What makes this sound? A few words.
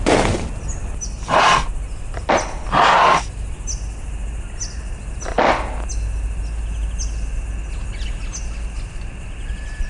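sound effects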